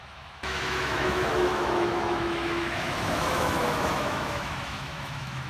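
A road vehicle passing by: a steady rush of tyre and engine noise with a faint tone that slowly falls in pitch, easing off near the end.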